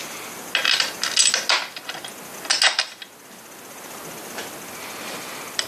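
Small steel bolts and an Allen wrench clinking together as they are picked up and handled, in several short clusters of light metallic clicks.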